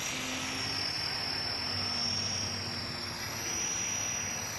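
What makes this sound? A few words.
model airplane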